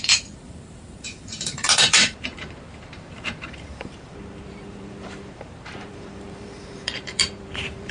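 Light metallic clinks and taps of aluminium frame parts and bolts being handled as a foot plate is fitted to the end of an extrusion rail. The loudest clatter comes about one and a half seconds in and another quick run comes near the end, with a faint steady hum from about halfway.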